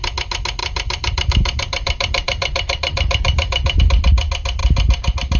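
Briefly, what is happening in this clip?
A failed Lutron HomeWorks Illumination dimmer module in a lighting dimmer panel making a rapid, even chattering buzz. The technicians presume its air-gap relay is going nuts.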